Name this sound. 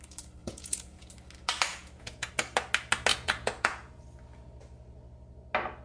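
taps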